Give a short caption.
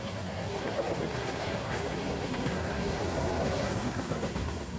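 Covered hopper cars of a long freight grain train rolling past: a steady rumble and clickety-clack of steel wheels on the rails, swelling and easing slightly as the cars go by.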